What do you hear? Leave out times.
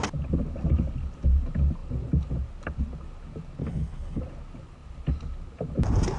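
Wind on the microphone and choppy water slapping a plastic fishing kayak, with scattered knocks and clicks.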